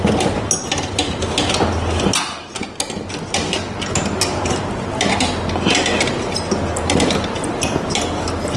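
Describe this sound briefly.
Irregular clicks, taps and light scraping of stiff 2.5 mm copper wire being threaded into an opened inverter welder, knocking against its metal casing and internal parts.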